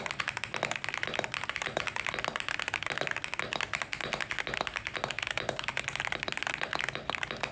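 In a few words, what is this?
mechanical keyboard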